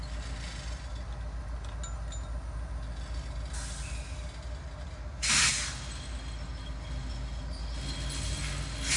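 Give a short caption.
Canadian National freight train's diesel locomotives rolling slowly, with a steady low engine rumble.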